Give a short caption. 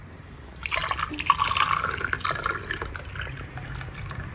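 Brewed tea poured from a porcelain gaiwan into two small glass tea glasses.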